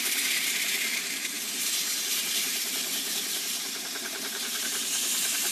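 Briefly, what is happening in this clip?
Shop Fox M1018 metal lathe running, its motor and gearing giving a steady hum of several tones.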